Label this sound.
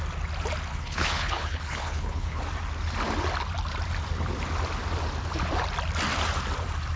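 sea waves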